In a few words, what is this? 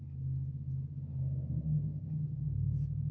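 dog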